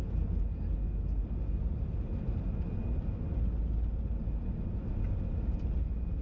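Airbus A319 cabin noise: a steady low rumble of the jet engines and airflow, with a faint thin whine above it.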